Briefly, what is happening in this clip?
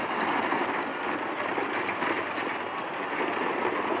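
A grandstand crowd cheering in a steady roar, mixed with the galloping hooves and rumbling wheels of racing horse-drawn coaches.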